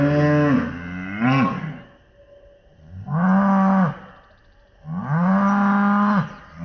Sound effects > Animals
Restless Cattle Mooing
Some Angus cows and bulls in a mooing frenzy on family farm in the Ozarks, frantic because they were temporarily split up. Recorded maybe 20-30 meters away from the herd with Clippy EM272s into a Zoom H1n. Some light de-noise processing applied, but more is needed if you want to completely isolate the moos from the birds and frogs in the background.
animal, rural, moo, herd, field-recording, barn, nature, zoom, pasture, bird, missouri, mooing, country, cattle, ox, cow, em272, countryside, field, izotope, grazing, steer, cows, farm, ozark, bull, frog, h1n